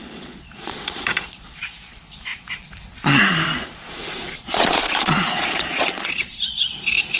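Outdoor spring waterside ambience with small birds chirping, broken about three seconds in by a short noisy sound with a falling low pitch and, about five seconds in, by a brief loud rustling, crackling burst.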